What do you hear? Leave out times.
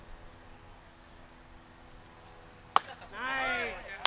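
A steady low hum fades out.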